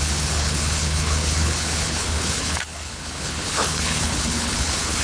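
Muffled rumble and hiss from a phone microphone held against a face, with a single sharp click a little under three seconds in, after which it is quieter.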